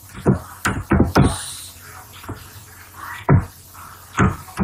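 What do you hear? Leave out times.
Computer keyboard being typed on slowly.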